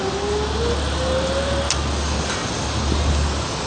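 Rear hub motor of a sixthreezero e-bike whining as the throttle is tapped, its pitch rising slowly for about two seconds and stopping with a click. A steady low rumble runs underneath.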